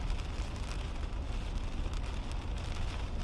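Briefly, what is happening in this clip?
Heavy rain falling on a moving car's windshield and roof, heard from inside the cabin, over the steady low rumble and hiss of tyres on a wet highway.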